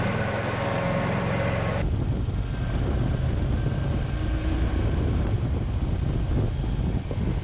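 Small farm vehicle's engine running as it drives along, with steady tones over the noise at first. About one and a half seconds in it changes abruptly to a heavier low rumble, with wind buffeting the microphone.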